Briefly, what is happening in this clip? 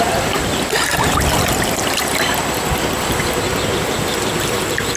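Lake water sloshing and splashing around two men and a large Mekong giant catfish held in a landing net.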